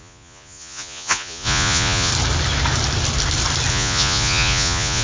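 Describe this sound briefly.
A few faint rustles of grass and weeds.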